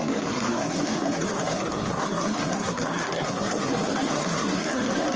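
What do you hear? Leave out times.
Bell 206-type light turbine helicopter hovering low and settling onto its skids: turbine and two-blade rotor running steadily and loud, with a low hum under a broad rushing noise.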